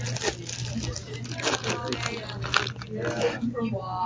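A run of irregular crunching and crinkling noises, with a steady low hum underneath.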